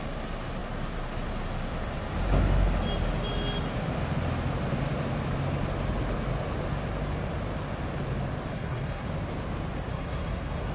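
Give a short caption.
Steady rush of heavy rain and tyres sloshing through flood water on a waterlogged street.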